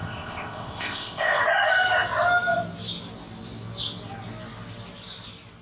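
A rooster crowing once, a call of about a second starting about a second in, among several short high-pitched chirps.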